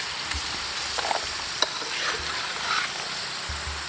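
Battered bamboo-shoot fritters deep-frying in a small pan of oil, a steady sizzle, with a few light clicks of the knife against the pan as fried pieces are lifted out.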